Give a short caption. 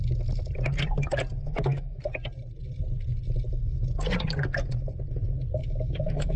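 Water sloshing and splashing around a camera held half under the surface: a steady low rumble with frequent sharp, irregular slaps.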